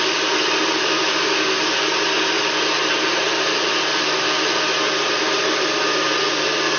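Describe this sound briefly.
Electric blender running steadily, blending pineapple chunks and ginger with a little water into juice.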